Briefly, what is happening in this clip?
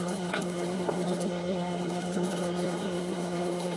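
Scattered light clicks, taps and rubbing from handling a can of wood stain, its stir stick, a sheet of paper and a stain pad while wiping stain onto a wooden walking stick, over a steady low hum. A handful of sharp knocks stand out.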